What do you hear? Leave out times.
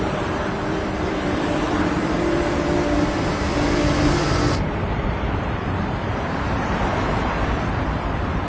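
Steady motor traffic noise.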